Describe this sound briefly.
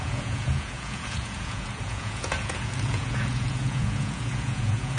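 Flour-coated potato fries deep-frying in hot oil: a steady sizzle with occasional sharp pops.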